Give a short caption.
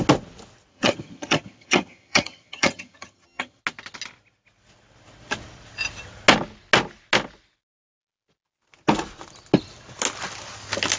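Hammer blows on a metal pry bar driven under the rotted wooden corner trim of a playhouse, prying the old trim loose. The sharp knocks come in several quick runs with short silent breaks between them.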